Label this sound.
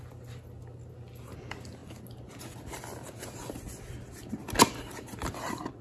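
squeak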